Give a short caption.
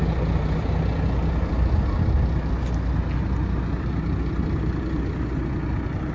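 Diesel engine of a 2018 MAN TGX 26.500 tractor unit, a 12.4-litre straight-six, idling steadily.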